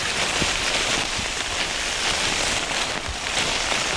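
Log being skidded by a Belgian draft horse across the forest floor: a continuous scraping rustle through leaves and twigs, with many small crackles.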